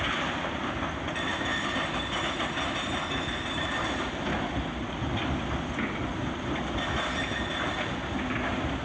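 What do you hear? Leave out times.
Rock-crushing site at work: a Komatsu PC360LC excavator's diesel engine and hydraulics running beside a mobile jaw crusher, a steady rumble with rattling of rock.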